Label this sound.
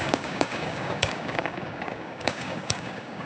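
fireworks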